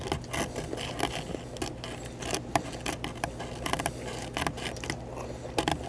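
Paper sandwich wrapper crinkling and rustling as the bagel is handled, with irregular small clicks and scrapes, over a faint steady low hum.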